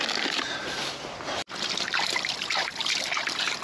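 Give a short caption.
Gear clattering and rustling as it is handled in a car boot.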